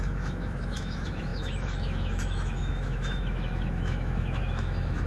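Small birds chirping in short, repeated calls over a steady low rumble of outdoor background noise.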